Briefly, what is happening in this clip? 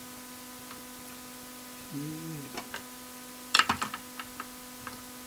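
Plastic keys of an Alesis V49 MIDI keyboard clicking into place on the key frame as they are refitted by hand: scattered sharp clicks.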